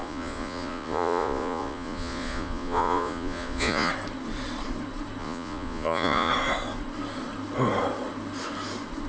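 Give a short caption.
A man breathing hard from exertion on an exercise bike.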